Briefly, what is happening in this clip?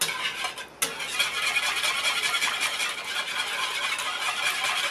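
Wire whisk beating mole sauce in a skillet.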